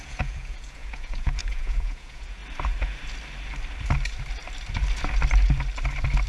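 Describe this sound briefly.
Downhill mountain bike ridden fast over a rough dirt trail, heard from a helmet-mounted camera: a constant low wind rumble on the microphone, with the tyres on dirt and many sharp knocks and rattles as the bike goes over bumps.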